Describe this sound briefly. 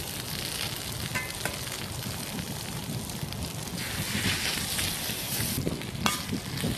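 Eggs frying in a cast-iron skillet over campfire embers: a steady sizzle, with a few sharp cracks as eggs are broken into the pan.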